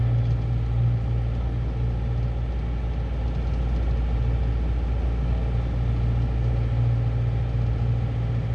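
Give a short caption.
Small locomotive engine running steadily under the cab.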